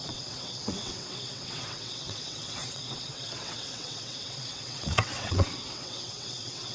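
Steady chirring of crickets in the background, a constant high-pitched chorus. Two short dull knocks sound about five seconds in, with a fainter one about a second in.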